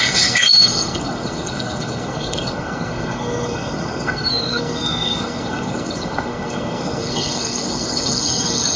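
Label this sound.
songbird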